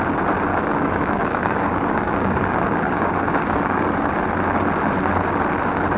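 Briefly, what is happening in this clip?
Heavy rain drumming on an umbrella held over the microphone: a very noisy, dense, steady patter of raindrops.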